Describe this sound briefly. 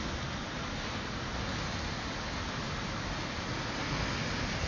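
Sea waves breaking on rocks: a steady, rushing hiss of surf with no single crash standing out.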